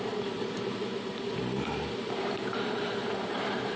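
HHO (oxyhydrogen) torch flame running with a steady, even buzzing hiss, held on a steel razor blade as it burns through it. A few faint ticks sound over it.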